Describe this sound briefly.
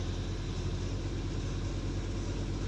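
Vehicle engines running steadily.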